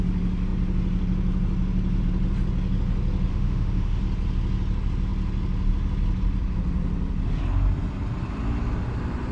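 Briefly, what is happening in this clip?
Ikarus 127V city bus heard from inside the passenger cabin, its diesel engine running with a steady low drone as the bus moves.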